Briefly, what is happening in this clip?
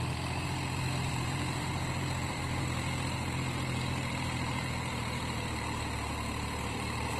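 Massey Ferguson 4WD tractor's diesel engine running steadily under load while it drives a rotary tiller through wet, muddy field soil.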